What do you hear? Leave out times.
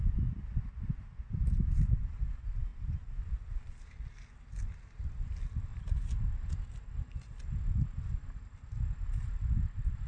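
Wind buffeting the microphone.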